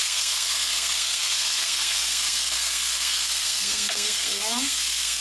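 Raw shrimp frying in a pan with a steady sizzle while being stirred with a wooden spoon. There is a light tap about four seconds in.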